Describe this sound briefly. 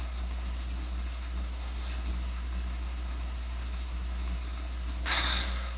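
Steady electrical mains hum with a stack of even overtones, a ground-loop buzz in the recording's audio chain.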